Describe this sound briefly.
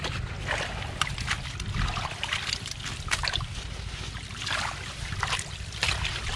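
Irregular splashing and crackling as hands rummage through water hyacinth and muddy water held in a blue plastic net, over a low wind rumble on the microphone.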